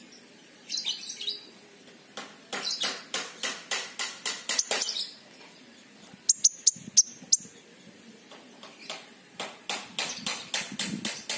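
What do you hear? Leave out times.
King Konin songbird singing in bursts of very high, rapid trilling and chattering notes, about half a dozen phrases with short pauses between.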